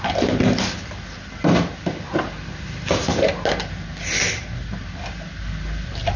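A few light knocks and clatters of kitchen containers and utensils being handled, with a brief hiss about four seconds in.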